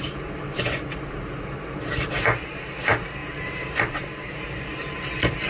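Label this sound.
knife chopping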